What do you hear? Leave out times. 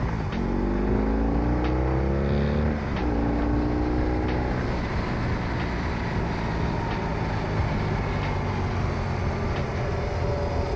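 BMW R18 Transcontinental's 1,802 cc boxer twin under way.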